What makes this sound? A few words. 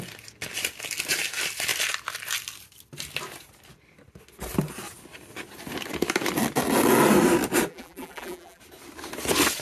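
cardboard box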